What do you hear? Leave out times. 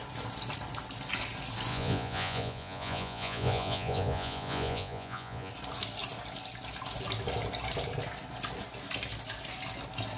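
Kitchen tap running onto chicken gizzards being rinsed and rubbed by hand in a bowl in a stainless-steel sink.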